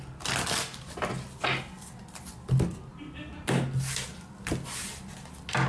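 A deck of tarot cards being shuffled and handled by hand: a string of sharp, irregular snaps and slaps of the cards.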